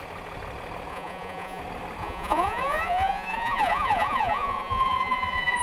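Type 1 fire engine driving off with a low engine rumble. About two and a half seconds in, its siren winds up in a rising wail, breaks into three quick warbles, then holds a long tone that slowly begins to fall.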